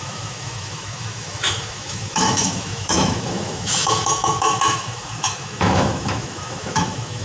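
Kitchen utensils and cookware clinking and knocking in an irregular string, a few strikes ringing briefly, over a faint steady sizzle of the garlic tadka frying in oil and butter.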